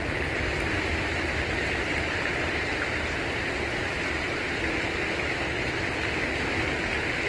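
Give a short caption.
Steady, faint outdoor hiss like distant running water, with a few faint small clicks from cord being wrapped and tied around a sapling and wooden stake.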